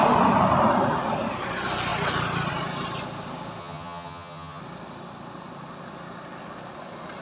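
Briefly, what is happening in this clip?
A road vehicle drives past.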